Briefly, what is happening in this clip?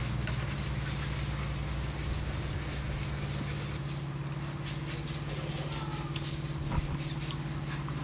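A steady low mechanical hum like an idling engine runs throughout, with a couple of light clicks of a metal spoon against a ceramic soup bowl.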